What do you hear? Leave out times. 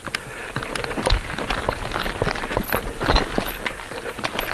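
Mountain bike rolling over a rough dirt trail: tyres on dirt and gravel under a steady rustle, with the bike rattling and many irregular sharp knocks as it goes over stones and bumps.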